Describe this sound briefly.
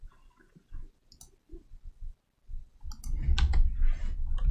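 Computer keyboard typing.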